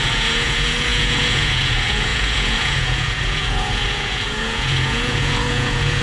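Yamaha SX Viper snowmobile's 700 cc two-stroke triple running at a steady cruise under the rider, its pitch wavering slightly as the throttle shifts.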